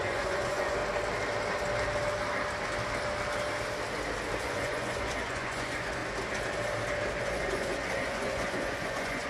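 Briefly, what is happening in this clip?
O gauge model trains running on their track.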